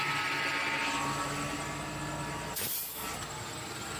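Tipper truck's diesel engine running steadily while its hydraulic hoist raises the dump body, with a short, sharp hiss of air about three seconds in.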